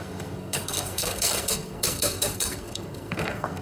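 Light clatter of kitchen utensils and stainless-steel pans: a quick run of sharp clicks and knocks for about two seconds, then a few fainter ones near the end.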